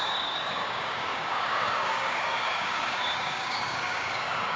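Steady, echoing din of indoor volleyball play in a multi-court gym: balls being struck and bouncing on the hardwood, with many faint knocks and background voices.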